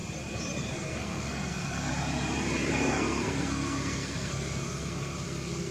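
A motor passing by: a steady low hum that swells to its loudest a little past halfway and then fades, its pitch dropping as it goes.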